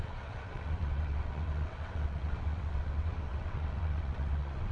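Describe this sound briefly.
Coal train's hopper cars rolling past at a distance, a steady low rumble of wheels on rail.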